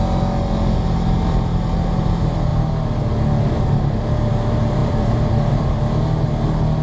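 Polaris RZR 900 side-by-side's twin-cylinder engine running at a steady pace while driving a dirt trail, heard from inside the cab.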